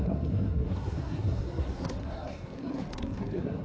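Steady low rumble of wind on the microphone and tyre noise from a bicycle rolling along a city street, with faint voices of people around.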